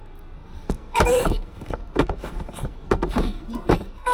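A toddler's short, high-pitched babbling vocalizations, one about a second in and another near the end, among scattered knocks and bumps.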